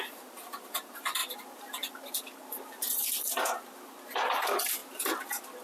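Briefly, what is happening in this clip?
Dishes and utensils being handled.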